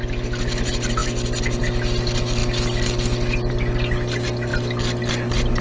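Small rifle bolt part being scrubbed in a parts-washer tank of solvent to clear out packed grease: fast rubbing and scraping with liquid sounds, over the steady hum of the washer's electric pump.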